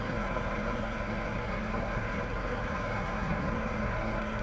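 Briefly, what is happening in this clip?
Mosquito ultralight helicopter in flight, heard from inside the cockpit.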